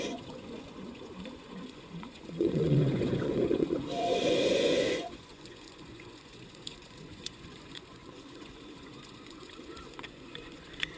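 Scuba regulator breathing underwater: an inhaled hiss with a short whistling tone from the demand valve, a burst of exhaled bubbles gurgling, then a second inhaled hiss ending about five seconds in. After that only faint underwater background with scattered faint clicks.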